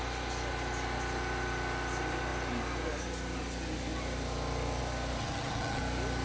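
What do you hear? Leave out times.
Predator 4375 portable gasoline generator running steadily under load.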